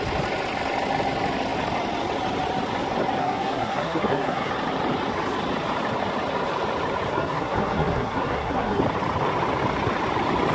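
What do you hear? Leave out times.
Scania R490's 13-litre straight-six diesel engine idling steadily.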